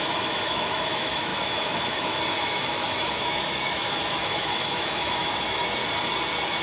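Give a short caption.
Vacuum motor of a leaf-casting suction table running steadily with a whine, pulling the paper pulp down through the Hollytex into the filled areas.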